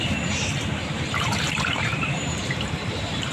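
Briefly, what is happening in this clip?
Water sloshing and dripping in a small metal bowl as handfuls of helencha greens are rinsed by hand and lifted out, with a few light knocks of the bowl.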